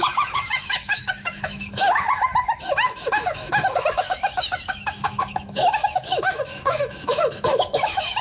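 People laughing hard in rapid, repeated ha-ha bursts that keep going with only brief pauses.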